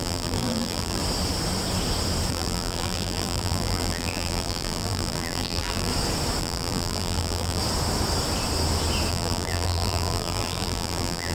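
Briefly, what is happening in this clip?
Insects droning steadily at a high pitch, with scattered short bird chirps and a low rumble underneath.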